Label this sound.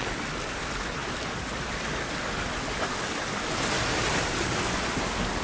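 ocean waves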